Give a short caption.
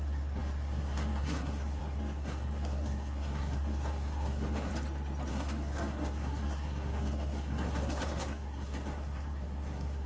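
Kioti compact diesel tractor running steadily under load while dragging a Woods box blade, teeth raised, through gravel and dirt, with rough scraping over the engine's hum.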